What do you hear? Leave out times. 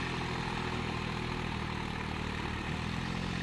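Swaraj 843 XM tractor's three-cylinder diesel engine running at low speed.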